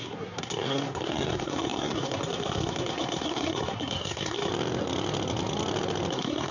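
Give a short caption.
Supercharged engine of a super modified two-wheel-drive pulling truck at full throttle pulling the sled, its pitch climbing and wavering as the load and wheel speed change.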